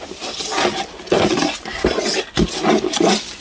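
Satin gift ribbon being untied and pulled loose from a cardboard gift box: soft rustling with scattered light clicks and taps of hands on the box.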